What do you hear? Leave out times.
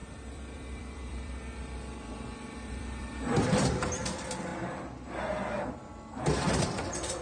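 Punching press on a steel crash-barrier roll-forming line: a steady low machine hum.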